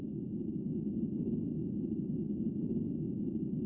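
A steady low rumbling drone, an even noise with no clear pitch, with two faint thin high tones held above it.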